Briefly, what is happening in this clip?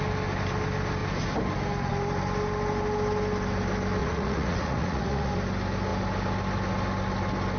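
Scania truck-mounted Putzmeister concrete pump running.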